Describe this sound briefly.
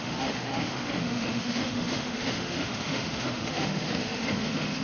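Cereal bar processing line machinery running steadily: a constant hum with dense, fast ticking over it.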